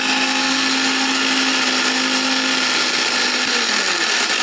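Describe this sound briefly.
Electric mixer grinder blending apples into juice in its stainless steel jar: switched on abruptly and running at full speed with a loud steady whirr.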